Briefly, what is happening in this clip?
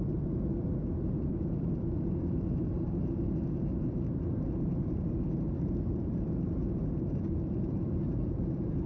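Steady engine and airflow noise inside the cabin of a Boeing 737-800 with CFM56-7B turbofans, an even low drone that holds level throughout.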